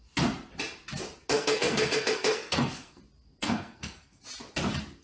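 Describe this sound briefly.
Irregular thumps and knocks, about a dozen, from a small white dog hopping on its hind legs and landing on a wooden floor.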